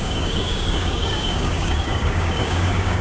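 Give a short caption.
Steady low rumble of a moving bus, engine and road noise together.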